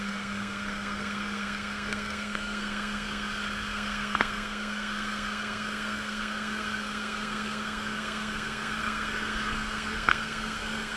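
Jet ski (personal watercraft) engine running at a steady cruising speed, a constant drone with water rushing past the hull.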